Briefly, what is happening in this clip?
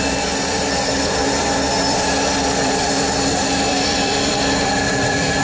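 Bandsaw running with a steady hum, its blade cutting lengthwise through a thin walnut handle blank to split it in half.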